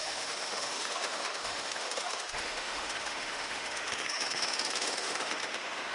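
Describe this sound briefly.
Gauge 1 live-steam model locomotives: a fast, even stream of exhaust beats over steam hiss.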